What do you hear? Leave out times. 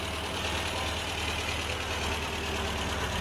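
MGB roadster's four-cylinder engine idling steadily, a low even hum under a constant hiss.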